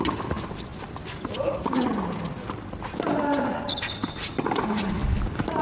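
Tennis rally on a hard court: the ball is struck back and forth about once a second, with players grunting on their shots and shoes squeaking briefly on the court.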